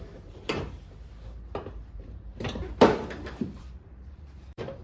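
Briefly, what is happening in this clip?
Irregular knocks, thumps and short scraping rustles of a car's rear seat backrest being worked loose and pulled out of the body shell.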